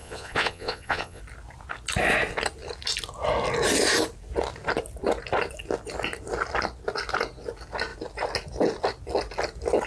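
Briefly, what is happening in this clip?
A person chewing and crunching a mouthful of stir-fried spicy pork with rice and side dishes, close to the microphone: a quick, steady run of small crisp crunches.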